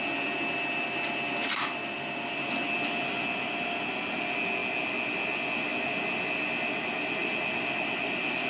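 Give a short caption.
Steady hum of a running machine or appliance, with a thin high whine held at one pitch over it. A few sharp clicks stand out.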